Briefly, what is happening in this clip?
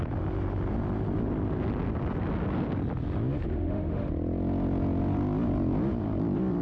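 Yamaha YZ450F's single-cylinder four-stroke engine heard on board, ridden hard around a motocross track: the revs rise and fall again and again as the rider accelerates and backs off.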